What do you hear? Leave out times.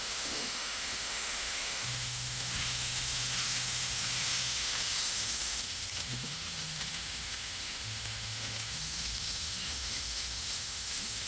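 Pork slices sizzling and frying on a hot griddle pan over a gas camping burner.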